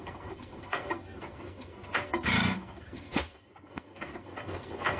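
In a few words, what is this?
stationary engine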